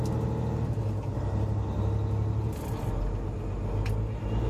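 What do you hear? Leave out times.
Straight-piped semi truck diesel engine heard from the cab, a low rumble that swells and eases with the throttle while the truck moves slowly in traffic.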